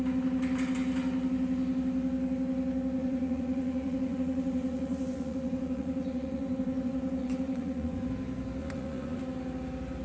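Spray booth personnel lifter's drive motor running as it raises the basket up the column: a steady machine hum with a fast, even pulse that eases slightly and changes in its low end near the end.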